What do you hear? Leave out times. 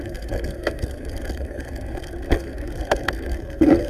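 Wind rumble and the jolting rattle of a mountain bike's mounted action camera riding over a rough cobbled gravel track, steady throughout, with short knocks from bumps in the track.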